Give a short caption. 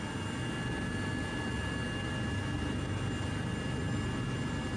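Helicopter turbine engine and main rotor running, heard from inside the cabin.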